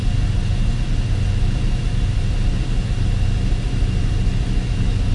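Steady low hum of running machine-shop machinery, with a faint thin high whine above it.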